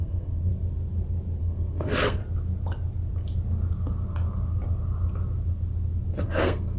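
Mouth sounds of eating a frozen yogurt bar on a stick: two short, loud slurps about four seconds apart as the frozen yogurt is sucked at, with faint wet mouth clicks between them, over a steady low hum.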